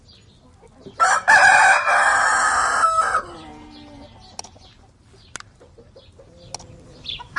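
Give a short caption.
Chickens calling.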